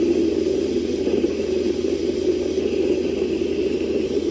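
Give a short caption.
Bass boat running at speed: outboard motor, wind and hull-on-water noise, heard through a computer's speakers.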